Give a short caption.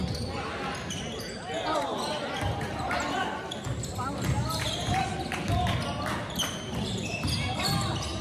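Basketball dribbled on a hardwood gym floor, with repeated low thumps, under the voices of spectators and players talking and calling out.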